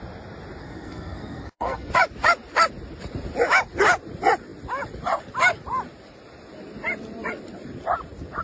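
A dog barking in play: about nine sharp barks in quick succession starting about one and a half seconds in, then four softer barks near the end. Before the barking, a steady hiss of wind and surf.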